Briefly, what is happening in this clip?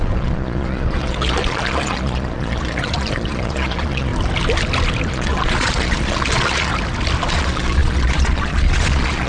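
Small waves lapping and splashing against the rocks at the water's edge, with many short splashy ticks. Under it the steady drone of a motorboat on the water.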